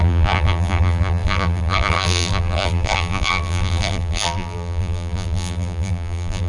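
Light metallic clicks and clinks of the rear parking brake's bar and shoe hardware being fitted by hand, about a dozen in the first four and a half seconds, the sharpest a little past the middle. A steady low hum runs underneath.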